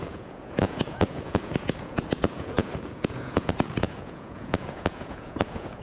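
Aerial fireworks going off: a rapid, irregular run of sharp bangs, several a second, from shells and battery shots bursting, over a steady background of more distant bangs and crackle.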